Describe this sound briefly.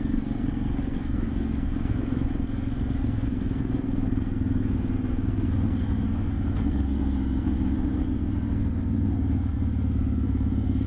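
1986 Honda Shadow 700 (VT700C) V-twin engine running under way.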